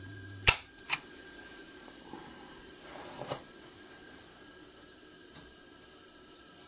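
Two sharp clicks about half a second apart from the push-button power switch under the industrial sewing machine's table, with the electric motor's hum already stopped. Afterwards only a faint steady background with a few soft knocks a little later.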